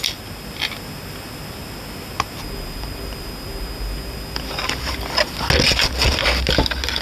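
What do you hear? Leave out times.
Handling noise from small metal revolver parts. A few scattered light clicks come first.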